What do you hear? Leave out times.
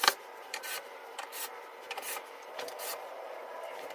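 Hands working flat-pack particleboard furniture panels and small metal hardware: scattered clicks, knocks and light scraping.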